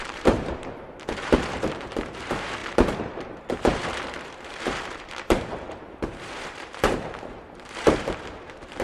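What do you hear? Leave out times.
Many fireworks and firecrackers going off at once.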